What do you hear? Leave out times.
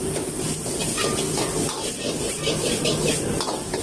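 Egg fried rice sizzling in oil in a wok.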